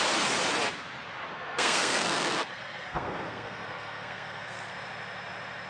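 Two rockets launching from a TOS-1A heavy flamethrower system, each a loud roar lasting under a second, about two seconds apart. Then a single sharp thump about three seconds in over a steady low rumble.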